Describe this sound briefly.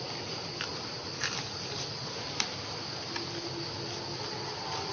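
Steady high-pitched chirring of insects, crickets or cicadas, with a few scattered sharp clicks over it.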